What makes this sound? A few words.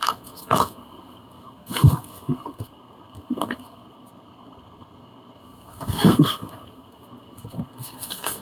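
ink pad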